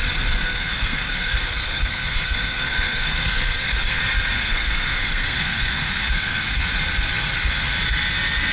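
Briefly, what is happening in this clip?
Electric moped's brushless motor (an Axi 5345/14HD outrunner run by a Jeti ESC) whining steadily under way at speed.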